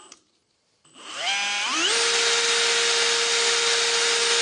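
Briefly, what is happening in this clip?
A brief metallic clink.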